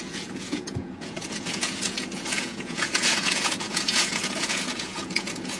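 Paper and cardboard rustling and crinkling as a hand rummages inside a takeout box of chicken wings and fries.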